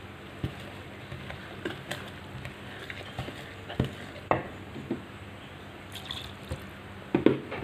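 Metal balloon whisk stirring a thick, wet batter in a glass bowl: a squelching stir broken by irregular clicks and taps of the wires against the glass, with the loudest knocks about three quarters of the way through.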